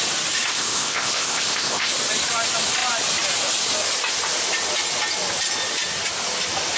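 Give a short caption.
Shaved steak frying on a hot flat-top griddle: a steady sizzle, with the scattered clicks and scrapes of metal spatulas chopping the meat against the plate.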